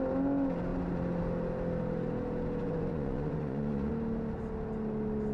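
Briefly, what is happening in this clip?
Nissan 370Z's 3.7-litre V6 with a custom exhaust, heard from inside the cabin while driving.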